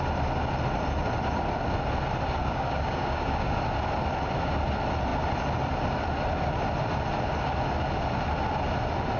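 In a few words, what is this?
scooter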